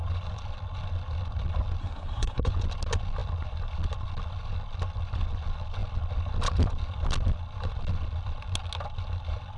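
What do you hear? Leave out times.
Mountain bike ridden over rough trail.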